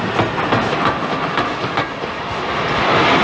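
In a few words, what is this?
steam train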